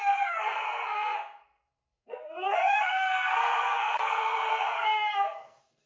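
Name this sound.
dog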